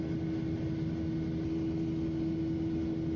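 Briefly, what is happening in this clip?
Steady jet engine and airflow noise inside the cabin of a Boeing 737 climbing after takeoff, a constant rush with a steady droning hum underneath.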